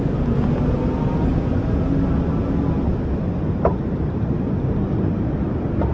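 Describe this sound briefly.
Steady rushing wind noise from riding a bike along a beach.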